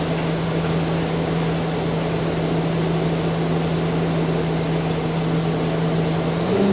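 Gillig Phantom transit bus's engine running steadily as the bus drives, heard from the driver's area inside the bus. Its note steps up slightly near the end.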